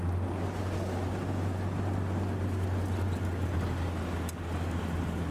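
Safari vehicle's engine running with a steady low drone as it drives through a shallow river, with water churning around it.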